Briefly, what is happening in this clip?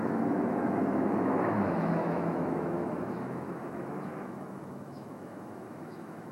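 Motor vehicles passing in traffic.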